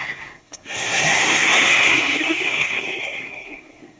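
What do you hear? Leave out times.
A woman breathing slowly and deeply: a short breath.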